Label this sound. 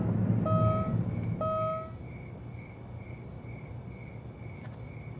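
seat belt chime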